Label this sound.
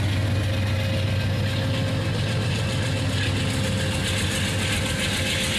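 diesel locomotive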